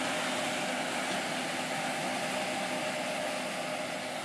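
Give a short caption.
John Deere S780 combine harvesting wheat.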